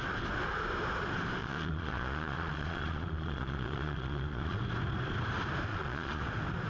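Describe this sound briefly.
Wind rushing over a helmet camera's microphone in skydiving freefall, loud and steady.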